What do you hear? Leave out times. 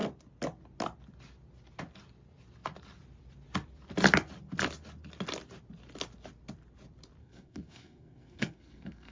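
Pink slime being kneaded, stretched and pressed by hand, giving off an irregular run of sharp pops and clicks.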